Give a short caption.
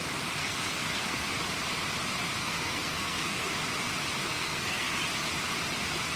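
Steady outdoor ambience: an even, unchanging rushing hiss with no clear calls standing out.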